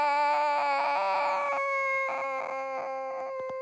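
A young girl's voice holding one long, steady high note, a drawn-out wail made in pretend play, slowly fading away. Light clicks sound under it in the second half.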